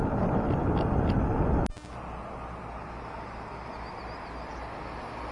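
Wind buffeting the microphone while riding, loud and irregular. It breaks off abruptly with a click about two seconds in, and a quieter steady noise with a low hum follows.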